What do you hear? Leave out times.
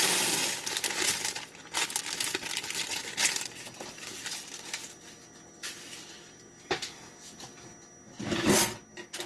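A plastic bag of frozen corn crinkling as it is torn open.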